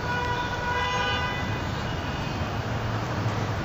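A faint horn sounds once, holding one steady note for about a second and a half, over a low background hum.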